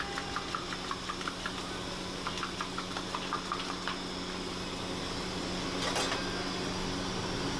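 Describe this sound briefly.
Egg batter deep-frying in a wok of hot oil, a dense crackling sizzle.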